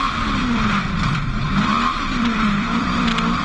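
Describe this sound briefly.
Race car engine heard from inside the cockpit under hard acceleration on a dirt circuit.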